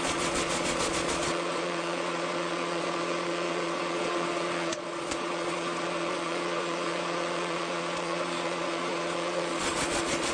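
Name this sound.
cordless drill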